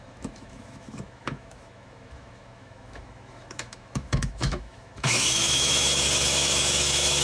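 A small food processor being put together, its plastic lid and motor top clicking and knocking onto the bowl; then, about four and a half seconds in, the motor starts and runs steadily with a high whine, blending a thin egg batter.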